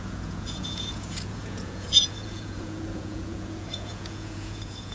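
Small brass lure parts and a brass jig clinking and tapping as they are handled, with one sharp metallic click about two seconds in, over a steady low hum.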